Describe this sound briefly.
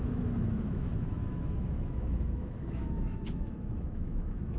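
Scania heavy truck's diesel engine pulling steadily, heard from inside the cab.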